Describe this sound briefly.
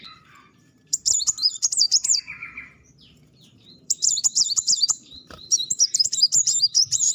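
Caged male muncang sunbird singing.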